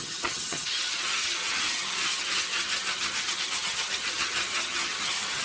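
Sugar and potassium nitrate rocket propellant burning in a casing made from an old capacitor shell: a strong, steady hiss of exhaust that swells about half a second in and pulses rapidly through the middle of the burn.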